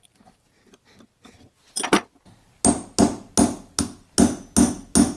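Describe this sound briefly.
Metal parts of a dividing head being handled.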